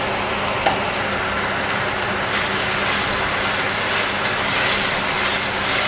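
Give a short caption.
Chicken and potato pieces sizzling and simmering in a shallow pan of soy-sauce gravy while a wooden spatula stirs them.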